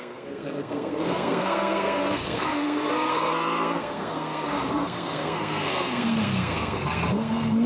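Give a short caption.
BMW E36 Compact rally car with an M3 straight-six engine accelerating hard on several passes, revving up through the gears with a sudden drop in pitch at each gear change.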